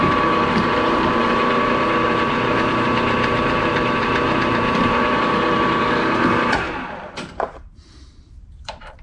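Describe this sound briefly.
Milling machine spindle running steadily with a whine.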